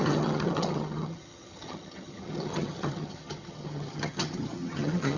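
Wooden toy train rolling along wooden track as it is pushed by hand, its wheels rumbling, pausing briefly about a second in. A few sharp clicks and knocks, the loudest near the end.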